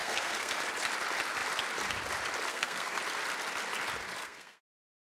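Audience applause, a dense patter of many hands clapping that eases off slightly, then cuts off suddenly a little over a second before the end.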